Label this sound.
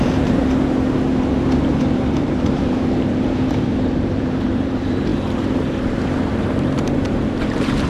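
kayak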